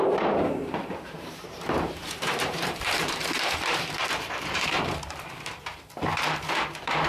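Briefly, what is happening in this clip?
A thin sheet of 20 oz copper being handled and rolled up on a wooden floor.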